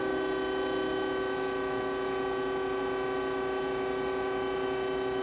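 Citizen L16 Type V CNC Swiss-type lathe running as it is cycled: a steady, even hum made of several tones.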